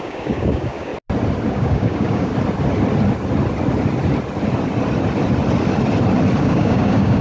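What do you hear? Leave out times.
Sediment-laden river water, flushed from a dam, rushing and churning in standing waves, with wind buffeting the microphone.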